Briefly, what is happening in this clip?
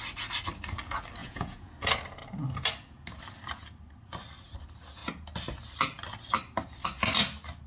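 Kraft paper being rubbed and smoothed by hand onto a glued cardboard box, with a handful of short sharp knocks as the box is turned and set down on the cutting mat.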